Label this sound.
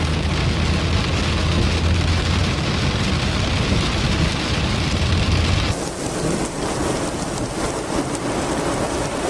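thunderstorm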